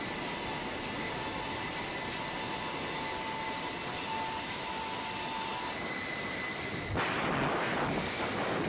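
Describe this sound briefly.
Jet transport aircraft's turbofan engines running steadily, a loud rushing noise with a high turbine whine, heard from inside the cabin.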